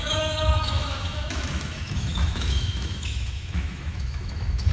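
Sneakers squeaking and running footsteps on a wooden gymnasium floor during a neo hockey game, with short squeaks about a second in and again near the middle, over steady thudding of feet.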